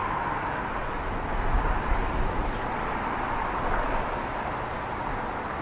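Outdoor woodland ambience: a steady rushing noise with uneven low wind rumble on the microphone, swelling about a second in and easing off just before the end.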